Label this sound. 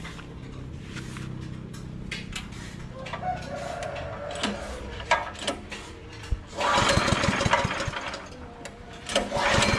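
small engine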